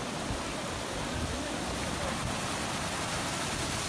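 Steady rain on a flooded street, with a car's tyres pushing through the floodwater and splashing, a little louder near the end as the car passes close.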